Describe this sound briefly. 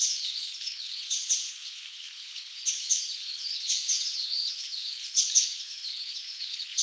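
Small wild birds calling faintly in a forest.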